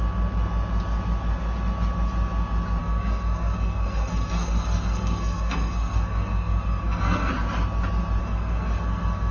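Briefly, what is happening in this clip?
A steady low mechanical hum with a fast, even pulse, over kitchen sounds from a frying pan on the stove as an omelet cooks. A few sharp utensil clicks come through.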